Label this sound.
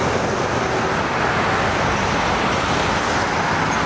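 traffic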